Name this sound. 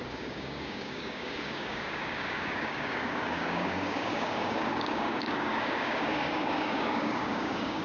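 vehicle engine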